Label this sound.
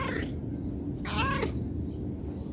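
cat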